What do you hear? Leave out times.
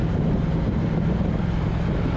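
Motorcycle engine running steadily at cruising speed, its low hum drifting slightly in pitch, with wind rushing over the handlebar-mounted camera's microphone.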